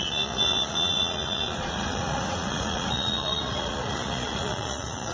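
Steady background din of a busy construction site with vehicles. A high-pitched squeal lasts about a second and a half near the start, and shorter, fainter squeals come about three and five seconds in.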